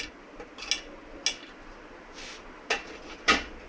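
About four light clicks and knocks of a kitchen utensil against a mixing bowl, spread over a few seconds, the last one the loudest.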